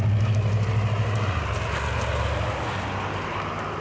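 A car's engine running with a low, steady hum that fades steadily as it moves off, the deepest part dropping away about one and a half seconds in.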